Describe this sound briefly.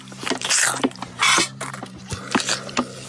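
Rhino calf suckling on a milk bottle: irregular sharp smacking clicks.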